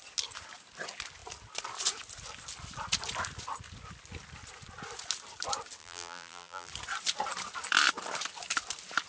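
Dogs playing together on a gravel path, with short dog noises amid footsteps and paws crunching on wet gravel; the loudest dog sound comes about seven and a half seconds in.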